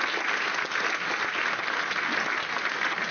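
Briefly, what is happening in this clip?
Audience applauding, a dense, steady clapping that starts right away, welcoming a performer on to the stage.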